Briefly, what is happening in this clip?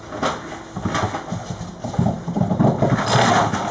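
Young mastiff puppies moving about on a hardwood floor: irregular paw clicks and scrabbling, with several louder scuffles.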